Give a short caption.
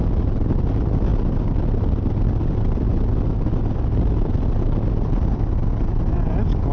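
Harley-Davidson Sport Glide's V-twin engine running steadily at highway cruising speed, mixed with wind rush on the handlebar-mounted camera's microphone.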